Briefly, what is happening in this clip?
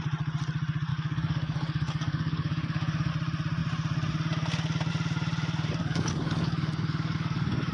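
Motorcycle engine running steadily at an even pace with a fast, regular throb.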